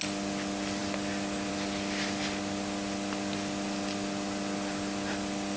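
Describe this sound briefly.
Steady electrical mains hum.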